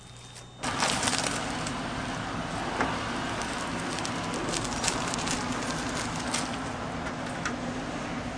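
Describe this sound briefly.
Gloved hands squish and pack a soft potato-and-egg croquette filling into a plastic tub, over a steady low hum.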